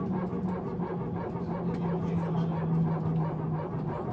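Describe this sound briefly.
Steady hum inside an Airbus A319 cabin parked after landing, with the aircraft's systems running.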